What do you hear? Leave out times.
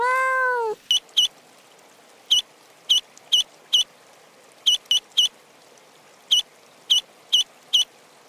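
Kittens meowing.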